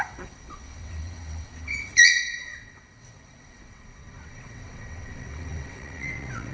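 Shiba Inu puppies squeaking and whimpering. There is a short squeak near the start, a loud high-pitched squeal about two seconds in, and a few short falling squeaks near the end.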